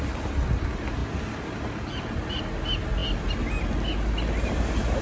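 A bird calling a quick run of short, high chirps, starting about two seconds in, over the steady low rumble of a vehicle.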